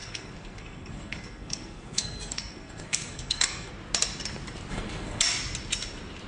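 Irregular sharp metallic clinks and taps as a bolt and the metal tubes of a pull-up station frame are knocked together while being fitted, the loudest about five seconds in.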